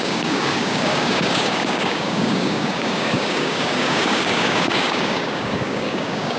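Surf washing onto a sandy beach, with wind on the phone's microphone. The surf swells about four and a half seconds in, and there are a few short handling knocks.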